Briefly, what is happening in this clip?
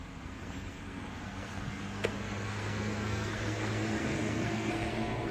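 A car passing on the adjacent road.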